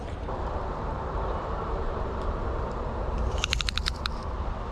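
Steady low outdoor rumble, with a quick run of about seven sharp clicks a little under four seconds in.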